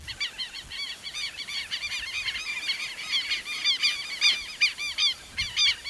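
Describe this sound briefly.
Birds calling: rapid, repeated short harsh calls in two long bouts.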